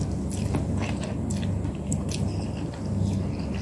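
Close-up mouth sounds of a person eating noodles: chewing and slurping, with many small wet clicks and smacks, over a low steady hum.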